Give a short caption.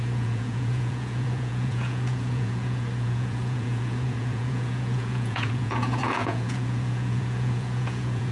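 Steady low hum.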